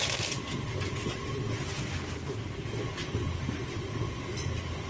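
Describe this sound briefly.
Metal spoon and utensils clinking and knocking against an aluminium cooking pot of chicken pieces in water, over a steady low hum.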